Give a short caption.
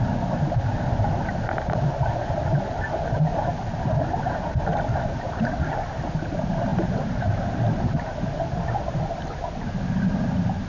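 Underwater ambience picked up by a submerged camera: a faint steady hum with low uneven water movement and scattered faint clicks.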